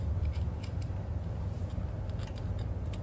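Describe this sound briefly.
Roller timing chain for an LS engine clinking and rattling in the hand as it is untangled and fitted over the cam sprocket. The sound comes as scattered metallic clicks over a steady low hum.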